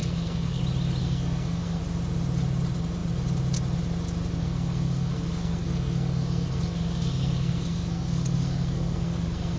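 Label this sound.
drone hum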